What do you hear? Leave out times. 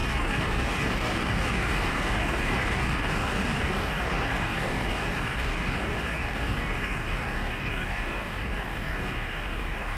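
A vehicle driving steadily.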